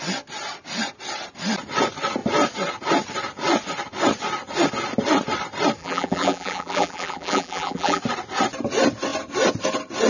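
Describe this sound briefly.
Bow saw cutting through a log in quick back-and-forth strokes.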